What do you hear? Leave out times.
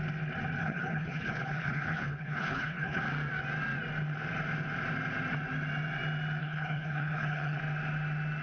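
Monster truck engine running steadily at a low, even speed, heard close up from the chassis, with no revving.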